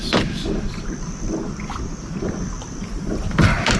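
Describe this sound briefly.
A few sharp knocks and clicks of a landing net and a netted fish being handled on a bass boat's deck.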